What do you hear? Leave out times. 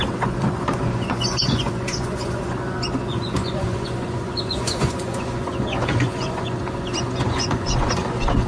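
Newly hatched chicks peeping in an incubator: many short, high cheeps scattered through, over a steady low hum.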